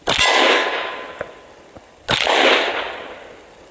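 Glock 19 Gen 3 9mm pistol fired twice, about two seconds apart, each shot followed by a long echoing decay.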